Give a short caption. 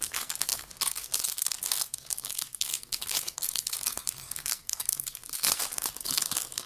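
Thin clear plastic packets crinkling and crackling irregularly as small erasers are handled and pulled out of them.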